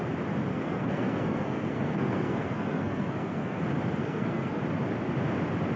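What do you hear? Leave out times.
Flowing river water: a steady, even rush of water.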